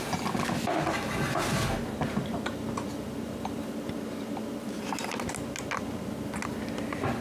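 Light clicks and knocks from a glass mason jar being handled and moved on an electric stovetop. There are a few scattered taps early on and a quick cluster of clicks about five and a half seconds in.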